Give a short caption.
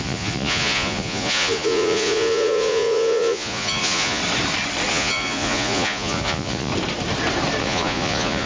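Narrow-gauge steam locomotive passing with its passenger coaches.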